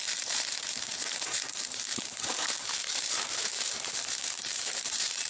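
Wood campfire crackling, a steady hiss full of small sharp pops, with bratwursts sizzling on a wire grill rack over the flames.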